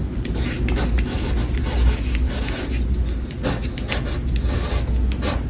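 Pencil writing on a sheet of paper: faint, irregular scratching strokes as words are written out.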